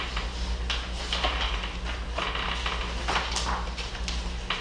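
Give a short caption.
Paper rustling and pages being turned, in many short, irregular scratches, over a steady low hum.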